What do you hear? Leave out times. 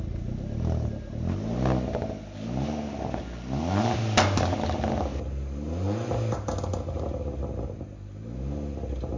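Fiat Punto Abarth's turbocharged 1.4-litre four-cylinder being revved while parked: two runs of quick throttle blips, each rising in pitch and dropping back, with a spell of idle between them. The exhaust is a turbo-back system with the resonator deleted.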